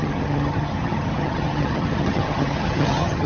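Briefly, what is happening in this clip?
Car driving along a road, heard from inside the cabin: a steady road and engine rumble.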